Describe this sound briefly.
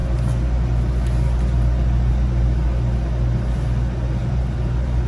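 Pen and plastic ruler on a planner page.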